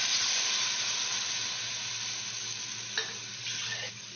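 Water poured into a hot pot of oil-fried onion, spice masala and moong dal, sizzling and hissing hard at first and dying down over a few seconds as the water settles. A light knock comes about three seconds in.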